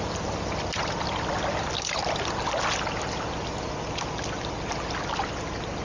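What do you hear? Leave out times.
Canoe paddling: a paddle dipping and pulling through the water with splashes, drips and knocks against the canoe.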